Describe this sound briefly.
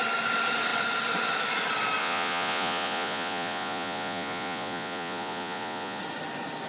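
CNC router spindle whining at high speed while its bit mills a wooden door panel, with a steady hiss of cutting through the wood. The whine holds one pitch.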